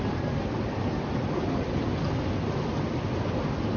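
Steady, even outdoor noise with no distinct events.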